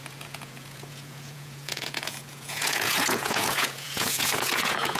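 Paper instruction leaflet being unfolded and handled: crinkling and rustling with sharp crackles, starting about one and a half seconds in and getting louder a second later.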